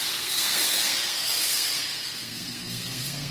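Claw machine's motors running as the claw drops onto the plush and winches back up: a steady mechanical whir with hiss, joined about two-thirds of the way in by a low steady hum.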